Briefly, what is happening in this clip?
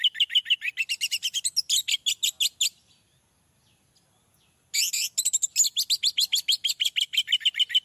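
Orange-headed thrush singing: three long, fast trills of rapidly repeated high notes with short pauses between.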